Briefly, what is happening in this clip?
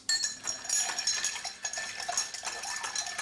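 Bar spoons stirring drinks in two glass mixing glasses.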